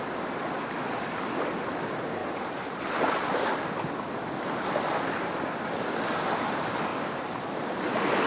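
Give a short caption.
Small ocean waves washing up on a sandy beach.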